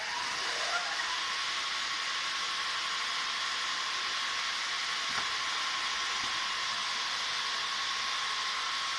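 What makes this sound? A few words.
mitre saw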